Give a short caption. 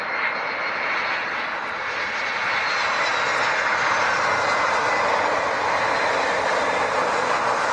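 Airbus A321-211's CFM56 turbofan engines on final approach at low thrust.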